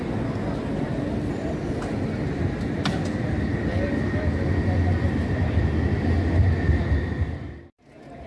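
City street sound: a steady rumble of traffic mixed with the voices of passers-by. The low rumble swells in the second half, as of a vehicle passing close, and a faint steady high whine runs through the middle.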